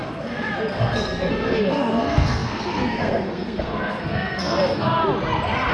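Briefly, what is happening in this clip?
A basketball bouncing on a hardwood gym floor amid indistinct voices of players and spectators, all echoing in a large gymnasium.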